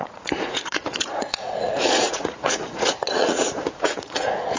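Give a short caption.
Close-miked eating of noodles and rice: wet chewing and mouth clicks.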